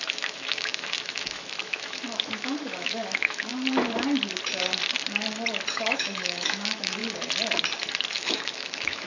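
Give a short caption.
Egg rolls deep-frying in hot oil in a skillet: a steady, dense crackling sizzle of fine pops.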